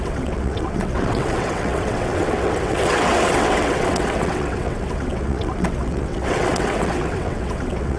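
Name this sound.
ocean waves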